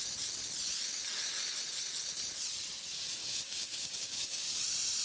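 Handheld steam cleaner blasting steam from its nozzle onto a tar spot on the floor: a loud, steady hiss that cuts off suddenly near the end as the steam is shut off.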